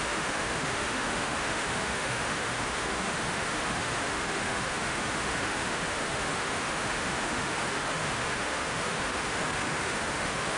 Recorded on Zoom H4N. Listening to the three tears and the droplets on the Northeast side of the fountain's center.